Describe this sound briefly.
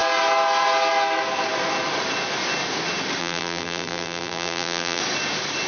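Locomotive air horn on the lead BNSF AC44CW sounding the grade-crossing signal.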